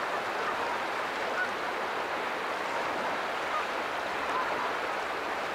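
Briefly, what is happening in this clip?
Sea water washing against a rocky shoreline.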